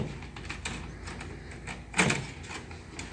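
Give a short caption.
Steel band saw blade clicking and rattling as it is twisted and folded into coiled loops by hand.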